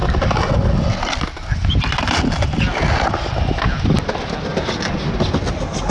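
Skateboard wheels rolling over concrete with a low rumble, and several sharp clacks of the board and trucks striking the ground.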